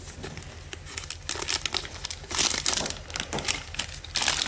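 Clear plastic tote liner film crinkling and crackling as a Venturi valve wand is worked through its vacuum spout, in irregular crackles that get louder about two seconds in and again near the end.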